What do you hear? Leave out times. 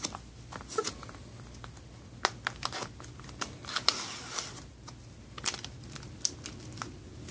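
Foil MRE retort pouch crinkling and crackling in irregular short bursts as it is handled and opened by hand.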